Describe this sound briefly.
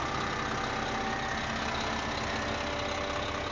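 Older Mack concrete mixer truck's diesel engine idling steadily.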